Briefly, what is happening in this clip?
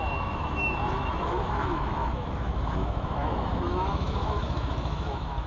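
Indistinct voices of people talking over a steady low rumble of outdoor noise.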